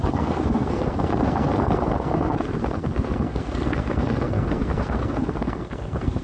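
Wind buffeting the microphone aboard a moving lake ferry, an irregular low rumble over the ferry's steady running noise.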